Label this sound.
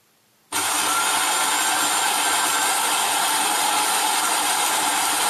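coffee grinder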